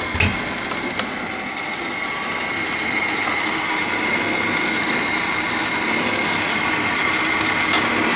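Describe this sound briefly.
Hata Iron Works HT-AP15SS-U 15-station rotary tablet press running on a test run: a steady mechanical hum with a high whine. A few clicks come early.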